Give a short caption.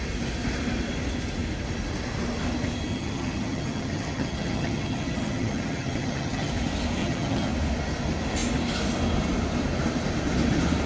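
Tank cars and covered hoppers of a Union Pacific freight train rolling past at trackside: a steady heavy rumble of steel wheels on rail, with a few sharp clanks.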